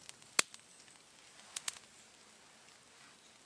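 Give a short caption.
Small fire of dry twigs crackling as it catches.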